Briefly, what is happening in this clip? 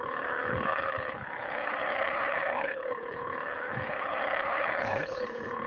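An animal calling loudly and without a break.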